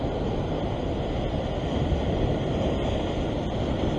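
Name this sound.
wind and surf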